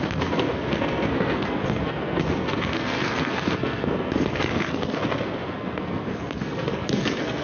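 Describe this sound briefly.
Many fireworks going off at once around a city: sharp bangs overlapping on a continuous bed of crackling.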